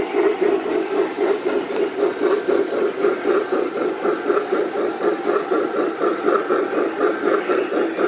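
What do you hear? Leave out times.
Lionel Rio Grande 4-6-6-4 Challenger O-gauge model steam locomotive running under load, its onboard sound system giving a rhythmic steam chuff over the rolling noise of the train on three-rail track.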